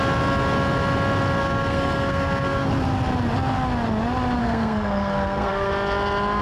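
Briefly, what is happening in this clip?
Martini F2 single-seater race car's engine at full throttle, heard from the open cockpit. The note climbs steadily through the gears and drops sharply at each upshift.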